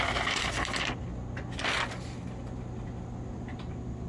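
Rustling and light clicks of a paper target and small objects being handled on a glass counter, mostly in the first second with one more short rustle about two seconds in, over a steady low hum.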